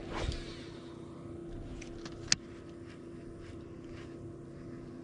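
Bow-mounted electric trolling motor running with a steady hum. A short whoosh comes about half a second in, and a single sharp click about two and a half seconds in.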